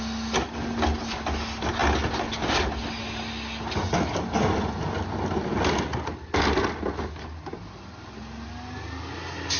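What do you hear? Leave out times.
Peterbilt 348 rear-load garbage truck with an EZ-Pack Goliath body at work.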